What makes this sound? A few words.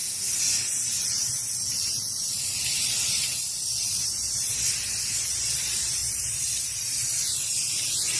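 spray paint can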